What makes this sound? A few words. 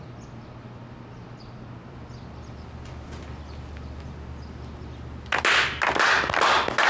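applause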